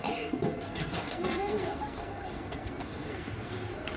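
A few sharp metallic knocks in the first second, one ringing briefly, from a lidded stainless-steel pot being handled on a tiled floor. Voices murmur in the room around it.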